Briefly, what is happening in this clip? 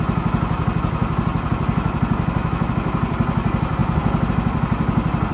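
Portable bandsaw sawmill's gasoline engine idling steadily.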